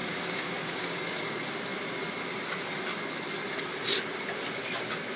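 Steady room hum with a few soft clicks and rustles, the loudest about four seconds in, as two dogs shuffle on their beds with rubber Kong toys.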